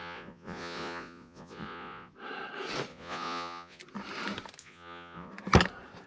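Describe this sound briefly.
Irregular scraping, crunching and clicking of grit and rubble as a man squeezes and crawls through a narrow hole in a ruined wall, with his clothing rustling and his hard breathing.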